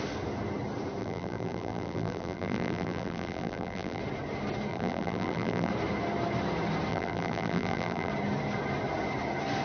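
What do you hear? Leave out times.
Bus terminal traffic: city bus diesel engines running steadily, with one engine revving up.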